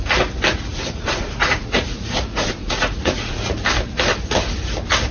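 A deck of tarot cards being shuffled by hand: a quiet run of quick, uneven clicks and flicks of card against card.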